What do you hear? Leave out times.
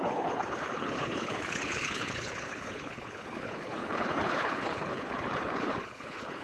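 A steady rush of wind on the microphone mixed with road traffic noise, swelling and easing several times as vehicles pass.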